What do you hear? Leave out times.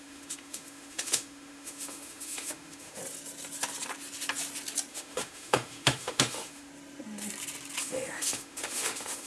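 Paper being handled and rubbed against an ink pad: scattered rustles, scrapes and light taps, over a faint steady hum.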